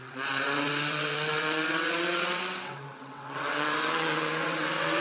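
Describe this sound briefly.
A first-generation Renault Clio's engine revs hard and drops back again and again as the car accelerates, brakes and shifts through a slalom course.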